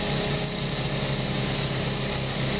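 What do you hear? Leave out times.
Side-by-side UTV's engine running steadily at trail speed, heard from on board the vehicle, a constant engine drone with no revving or breaks.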